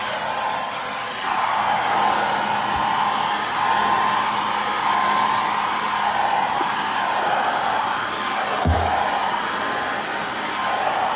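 Handheld pet grooming dryer with a slicker-brush head running on its second setting: a steady rush of air with a steady whine. A short thump about eight and a half seconds in.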